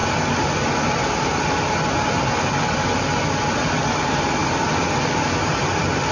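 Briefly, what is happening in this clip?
Sawmill machinery running with a steady mechanical drone and hiss.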